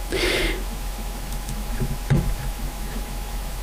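A single sharp computer mouse click a little past halfway, over faint room tone, with a brief soft hiss near the start.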